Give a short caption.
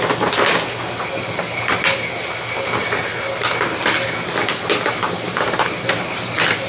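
Cake batter being stirred by hand in a plastic bowl: irregular clicks, taps and scrapes of the stirring utensil against the bowl.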